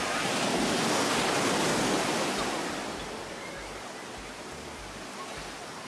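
Small ocean waves breaking and washing up a sandy beach: the surf swells over the first couple of seconds, then dies down to a softer, steady wash.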